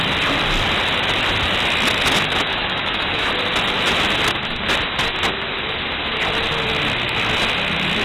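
Shortwave receiver output tuned to 4.810 MHz in upper sideband: loud, steady band static and hiss, with faint snatches of a weak, unidentified signal barely showing under the noise.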